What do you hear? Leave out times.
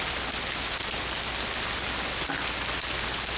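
Freezing rain falling on ice-glazed trees and ground: a steady fine hiss with many small scattered ticks and patters.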